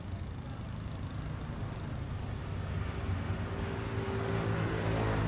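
A motor vehicle's engine approaching over market background noise, growing steadily louder from about halfway through and loudest near the end.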